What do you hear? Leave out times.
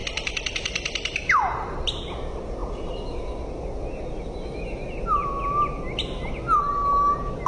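A nightingale singing: a fast rattle of rapidly repeated notes.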